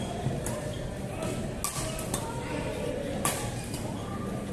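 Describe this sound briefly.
Badminton rackets striking a shuttlecock in a rally: about six sharp, crisp hits at irregular intervals, ringing in a large echoing hall over a background murmur of voices.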